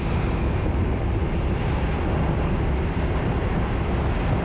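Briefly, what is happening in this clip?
Busy road traffic passing in a steady stream, a continuous din of engines and tyres.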